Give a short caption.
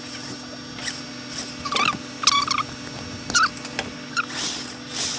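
Hand work on the bolt holes of a wooden skateboard deck: scattered clicks and knocks with a few short squeaks, as the holes are reamed out so the bolts will slide through. A steady low hum sits underneath.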